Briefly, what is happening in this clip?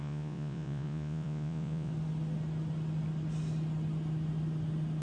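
Steady engine drone heard inside the cabin of a small passenger aircraft in flight, with one strong, unchanging low hum over a broad rushing noise.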